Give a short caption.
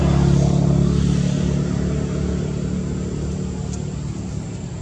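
A passing motor vehicle's engine.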